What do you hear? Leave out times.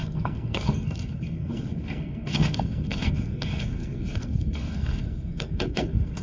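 A small metal trowel digging and scraping through loose potting soil in a plastic pot.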